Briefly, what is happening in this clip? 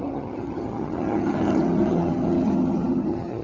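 Street stock race cars running laps on an oval track.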